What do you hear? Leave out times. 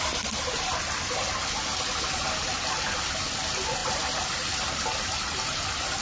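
Steady trickle of running water into a pond, with several short sharp pops and splashes scattered through.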